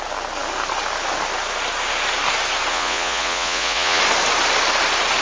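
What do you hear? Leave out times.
Steady rushing noise of skiing: wind across the camcorder microphone and skis sliding on packed snow. It swells and eases a little without a break.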